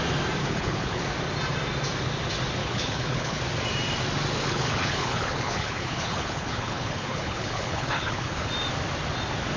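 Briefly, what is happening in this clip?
Dense city street traffic of motor scooters and cars passing, a steady wash of small engines and road noise. Horns toot briefly now and then.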